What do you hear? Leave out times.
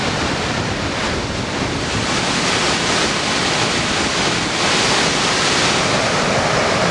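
Water of the Skógá river rushing steadily over waterfalls and rapids, with wind buffeting the microphone.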